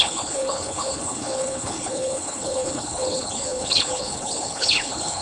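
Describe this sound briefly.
Forest ambience: a steady high-pitched insect drone and a pulsing insect trill.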